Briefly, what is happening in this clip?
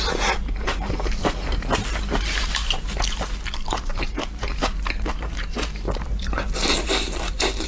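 Close-miked chewing and crunching of raw shrimp marinated in a chili and garlic sauce, with wet mouth sounds and dense crackling, some of it from shells being pulled off by hand. A steady low hum runs underneath.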